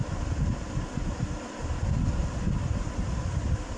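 A low, uneven rumble of moving air buffeting the microphone.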